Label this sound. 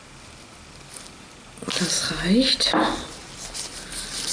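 stamping scraper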